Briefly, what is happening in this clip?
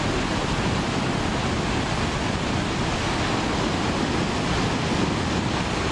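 Small surf waves breaking and washing up a sandy beach in a steady, loud rush, with wind buffeting the microphone.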